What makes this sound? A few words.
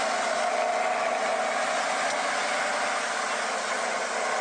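truck engine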